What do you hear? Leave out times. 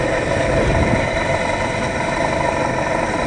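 Polaris SL 900 personal watercraft's two-stroke engine running steadily at low speed.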